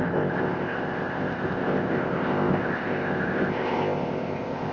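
Steady rumble and rushing of a motorboat running over the water, an inflatable's outboard motor mixed with water noise.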